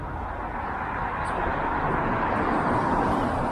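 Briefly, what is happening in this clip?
A vehicle passing along the street.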